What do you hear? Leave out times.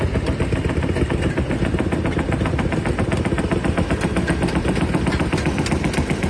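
Rail speeder (track motorcar) running along the rails, heard from aboard: its small engine beats at a rapid, steady pace over low rumbling track noise.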